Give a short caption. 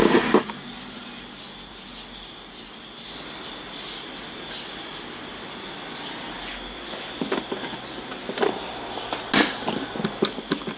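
Hand tools clicking, knocking and scraping on the rusty metal parts of a Hitachi CJ60V jigsaw as it is taken apart: a hex key in the blade clamp, a screwdriver on a base-plate screw, and a pointed tool prying off a small E-clip.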